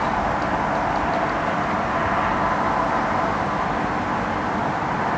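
Steady outdoor ambient noise, an even rushing hiss with no clear tones or events.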